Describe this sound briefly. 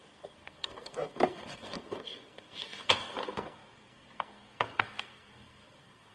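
Hard plastic charger and battery pack knocking and scraping against a hard plastic tool case as they are lifted out.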